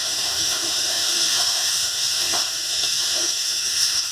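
Pomfret slices sizzling in hot oil on a flat iron tawa: a steady frying hiss with a single pop a little past halfway.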